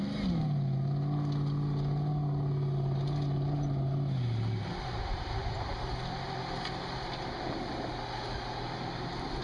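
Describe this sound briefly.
A lifted 4x4 SUV's engine revving as it crawls up a steep rutted dirt climb. The pitch rises and falls in repeated pulls, with rough low rumbling in between.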